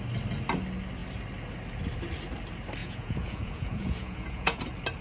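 A vehicle engine idling with a steady low hum, with a few sharp metal clicks from the wheel dolly being fitted under the tyre: one about half a second in and two close together near the end.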